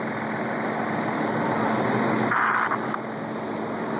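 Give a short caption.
Fire apparatus engines running steadily, with a constant low hum.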